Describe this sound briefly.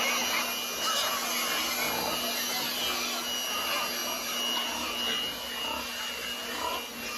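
Small handheld electric blower running steadily, a motor whine over rushing air, as it blows out a pig feed trough.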